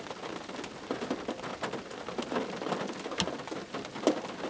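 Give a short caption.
Rain falling.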